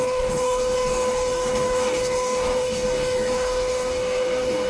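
Mini lathe running with a steady high whine, its carbide-insert tool facing the spinning steel electromagnet housing. The whine rises briefly in pitch right at the start, then holds level.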